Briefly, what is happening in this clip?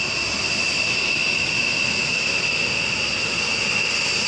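Jet engines of a B-1B Lancer running at idle on the ramp: a steady high whine over a broad rush of air.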